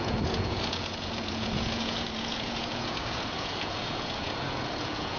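Barbecue sauce sizzling on chicken wings on a smoker's hot grate as it is brushed on: a steady hiss with a few faint ticks.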